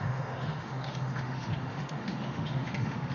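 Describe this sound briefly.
Small birdbath fountain running: a steady gurgle of water with many small drips and splashes falling back into the basin.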